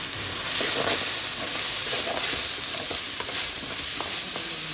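Chopped onion, green chillies and ground black pepper sizzling in groundnut oil in an aluminium kadai. A perforated metal ladle stirs through them, with scattered light scrapes and taps of metal on the pan over the steady sizzle.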